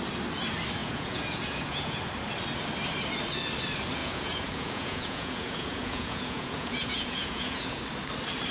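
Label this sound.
outdoor ambience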